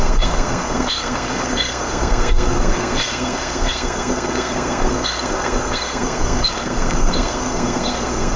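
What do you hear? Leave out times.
Operating-room sounds: faint, evenly spaced beeps from a patient monitor, with scattered knocks from instruments being handled.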